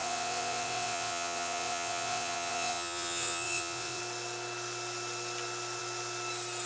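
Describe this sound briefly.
SawStop table saw running steadily with its blade set low, cutting rabbets into small wooden blocks.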